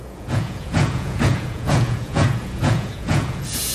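Steam locomotive chuffing, seven evenly spaced puffs at about two a second, then a steady hiss of steam as the engine comes to a stand.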